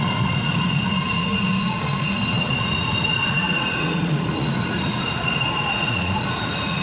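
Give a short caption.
MBTA Red Line subway train pulling away into a curved tunnel, its wheels squealing in several steady high tones over a low rumble.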